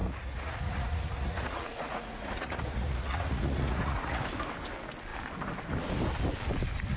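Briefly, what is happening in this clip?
Mountain bike descending a dry, rocky dirt trail, heard from a helmet-mounted camera: wind rumbling on the microphone over the crunch of tyres on dirt and stones and the rattle of the bike over bumps.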